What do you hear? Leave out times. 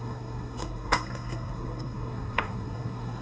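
Three light, sharp clicks.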